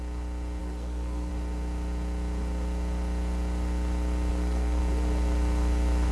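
Steady electrical mains hum with its overtones and a faint hiss, slowly getting louder.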